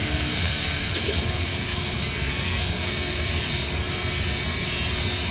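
Electric shaver running steadily while lying on the floor, with one sharp click about a second in.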